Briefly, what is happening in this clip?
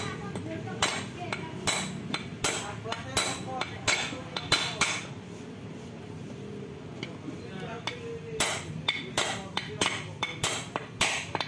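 Hammer tapping ball bearings into the aluminium final-drive (gardan) case of a Yamaha Mio M3 scooter: rapid runs of sharp metallic taps in three spells, with pauses between.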